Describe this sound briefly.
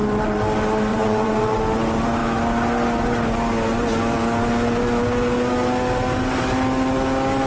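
Mazda RX-8 race car's two-rotor rotary engine heard from inside the cockpit, pulling hard with its pitch climbing slowly through long stretches.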